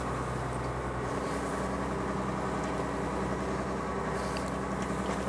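A fishing boat's engine running steadily, a low hum with a shift in its note about one and a half seconds in.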